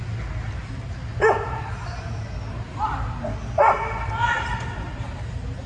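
A dog barking twice, two sharp barks about two and a half seconds apart, the second trailing off into a weaker call.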